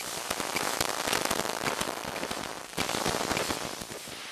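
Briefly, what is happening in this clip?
Electromagnetic interference from a laptop computer's circuitry, heard through an Elektrosluch 3 electromagnetic listening device: dense crackling static full of rapid clicks.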